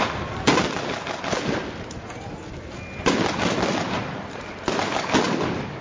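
Blank gunfire from reenactors' weapons: about eight single shots at uneven intervals, each trailing off in echo.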